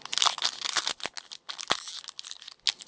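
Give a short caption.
A trading card pack's wrapper being torn open and crumpled by hand.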